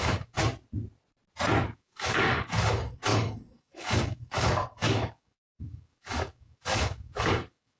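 Kitchen knife slicing a saba banana blossom on a cutting board: a run of short cutting strokes, about two a second.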